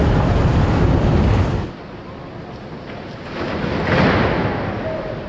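Tunnel boring machine cutterhead grinding through the rock wall with a low rumble. It drops off suddenly about two seconds in, then a rush of rock and debris breaking away swells around four seconds in and fades.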